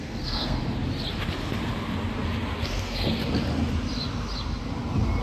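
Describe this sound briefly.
Street ambience.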